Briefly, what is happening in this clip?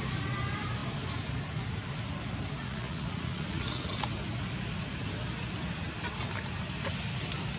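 Outdoor ambience: a steady low rumble under a continuous thin, high-pitched insect whine, with a few faint scattered ticks.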